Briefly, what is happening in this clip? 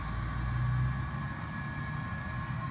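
Tractor running steadily while planting soybeans, a low engine drone with a steady whine over it.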